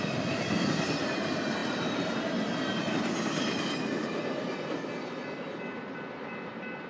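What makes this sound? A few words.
freight train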